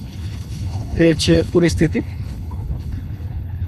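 Steady low outdoor rumble by the river, with a few short spoken words about a second in.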